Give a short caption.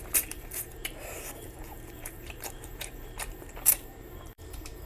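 Close-miked eating sounds of a man chewing mouthfuls of basmati rice and curry eaten by hand.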